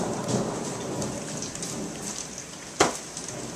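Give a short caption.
Steady rain falling with many small drop ticks.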